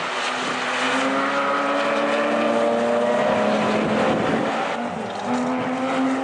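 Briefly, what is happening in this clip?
Several track-day cars, mostly Porsche sports cars, driving hard past one after another, their engine notes overlapping.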